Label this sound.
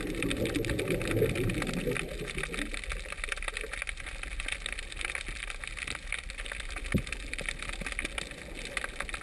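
scuba bubbles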